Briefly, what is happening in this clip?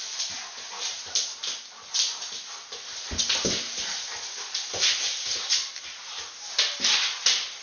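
Two dogs play-fighting on a hard wooden floor: a jumble of quick claw clicks and scrabbling, with whining.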